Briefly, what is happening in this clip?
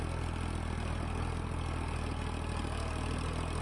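Eicher 551 Super Plus tractor's diesel engine running at a steady speed while working a rotavator and seed drill.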